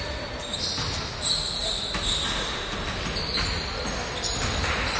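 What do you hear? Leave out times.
Basketballs bouncing on a hardwood court in a large gym, with repeated sharp bounces and players' voices calling out during play.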